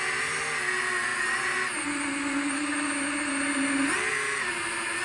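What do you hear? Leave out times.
FPV quadcopter's motors and propellers whining in flight, the pitch dipping and climbing again several times as the throttle changes and holding steadier later on.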